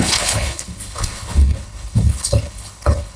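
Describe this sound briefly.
Steel seal-removal tool scraping and clicking against the old oil seal and the steel end of a gearbox high gear as the stubborn seal is prised out, in a run of irregular short scrapes and clicks.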